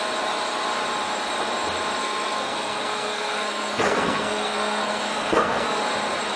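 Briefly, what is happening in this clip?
Heavy hydraulic forging hammer striking a red-hot steel disc in its die, over a steady machinery hum.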